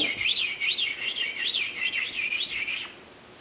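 Precision ground flat stone rubbed back and forth on a steel tool-holder taper, a squeaky scraping whose pitch wavers with each stroke, about three strokes a second, stopping about three seconds in. The stone is knocking down nicks and burrs on the taper.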